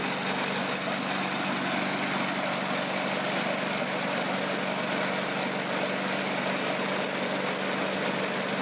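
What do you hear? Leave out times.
1991 Tecumseh 4 HP single-cylinder four-stroke lawn mower engine on a Craftsman Eager-1 running steadily at speed, freshly revived after its carburetor and fuel tank were cleaned.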